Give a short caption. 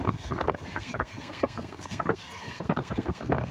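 Running noise of a moving train heard at an open coach window: an irregular rattling clatter over a rumble, with wind buffeting the microphone.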